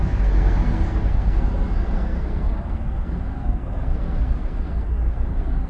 Via Federico Ricci - Almost NYE
few hours before midnight. not going to any party.
Liguria, Italia, 31 December